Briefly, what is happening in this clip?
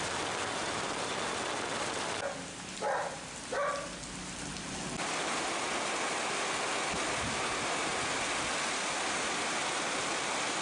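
Heavy rain pouring down, a loud steady hiss.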